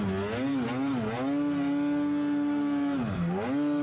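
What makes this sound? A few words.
snowmobile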